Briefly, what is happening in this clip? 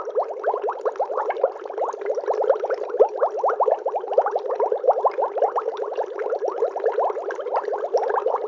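Aquarium aeration bubbling: a stream of air bubbles rising through the tank water, a steady dense crackle of bubbling.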